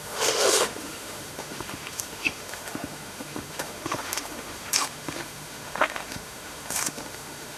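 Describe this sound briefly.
Close-miked eating: a man chewing and biting mouthfuls of rice mixed with fried bitter gourd, potato and onion, with many small wet mouth clicks and smacks.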